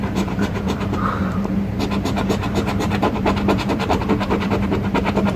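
A coin scraping the coating off a scratch-off lottery ticket in quick, repeated strokes, faint.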